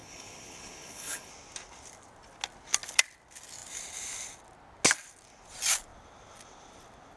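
4.5 mm BB air rifle being handled and fired: a few light clicks around two and a half seconds in, then one sharp shot a little past the middle, followed a moment later by a short rush of noise.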